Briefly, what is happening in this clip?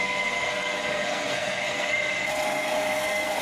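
Small wood lathe running with a steady motor hum while a turning tool scrapes and cuts the spinning wooden blank, in several edited passes.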